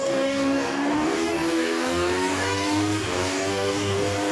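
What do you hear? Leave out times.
Honda CBR 1000RR inline-four motorcycle engine in a 1964 Honda S600 running at high revs, near 12,000 rpm, while the rear tyres spin and squeal in donuts. The engine note rises, dips and wavers again and again as the car swings back and forth.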